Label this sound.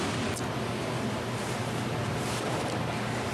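catcher's mitt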